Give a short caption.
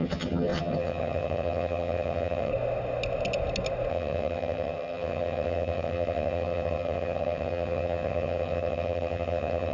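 A steady hum runs underneath, broken by bursts of clicking and rattling.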